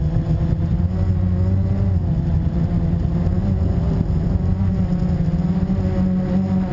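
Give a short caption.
Blade 350QX quadcopter's four brushless motors and propellers buzzing steadily, heard up close from a camera mounted on its frame. The pitch wavers up and down as the throttle changes in flight.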